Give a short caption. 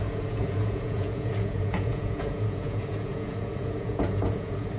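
A plastic spatula stirring blended tomato into chicken in a pressure cooker pot, with a few light knocks against the pot, over a steady mechanical hum.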